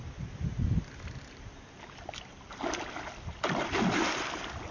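A hooked fish thrashing at the water's surface while being played on a line: two bursts of splashing, about three and four seconds in, the second louder and longer.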